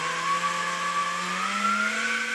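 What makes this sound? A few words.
ducted fan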